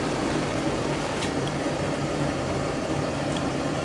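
Homemade propane venturi burner, built from black iron pipe reducers and a nipple, burning steadily: an even rushing flame noise with a low hum beneath it.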